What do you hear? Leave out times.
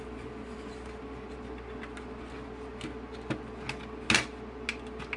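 Plastic instrument cluster housing being handled and turned over on a desk.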